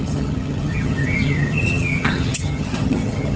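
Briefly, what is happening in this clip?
Bonsai scissors snipping privet twigs.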